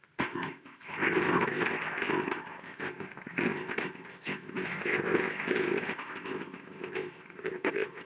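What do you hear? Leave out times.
A kitten's claws and a small ball scraping and rattling against the inside of a hard plastic basin. It comes in two long spells of scrabbling, with scattered clicks in the quieter stretch between them.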